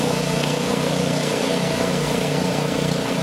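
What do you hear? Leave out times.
BCS 740 two-wheel tractor's engine running steadily while it clears snow.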